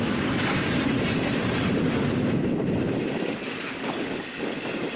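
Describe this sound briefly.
Double-stack intermodal train's container well cars rolling past at a grade crossing: a steady loud rumble with wheels clicking over the rails.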